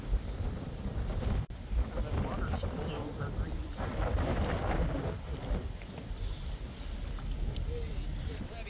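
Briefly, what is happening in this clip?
Wind buffeting the microphone on a moving tour boat, over a steady low rumble from the boat's engine and the water.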